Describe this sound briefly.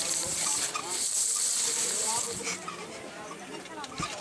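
Child bouncing on a trampoline mat.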